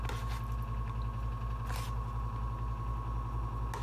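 A utensil scraping and tapping on a paper plate as sautéed broccoli rabe is pushed off it, in a few short clicks about a second in, at two seconds and near the end, over a steady low hum.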